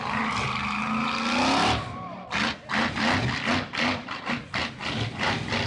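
Monster truck engine revving hard, rising in pitch, then blipped in quick bursts of throttle about four times a second.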